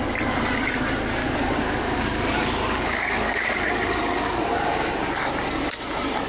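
Water sloshing and swirling in a landing net as a large common carp moves in the shallow margin, over a low wind rumble on the microphone; a sharp click about five and a half seconds in.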